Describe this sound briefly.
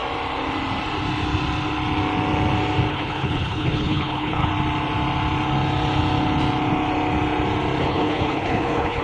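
Richpeace computerized single-needle quilting machine running as it stitches a quilt: a steady mechanical hum with a few held tones.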